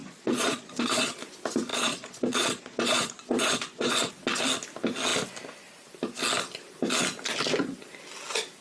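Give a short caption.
Handheld glue roller (adhesive tape runner) rolled over a small paper card in many short, irregular strokes, a scraping click with each pass.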